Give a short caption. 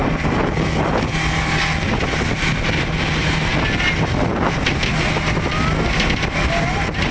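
Passenger speedboat's engine running steadily at speed, with water spray rushing along the hull and wind buffeting the microphone.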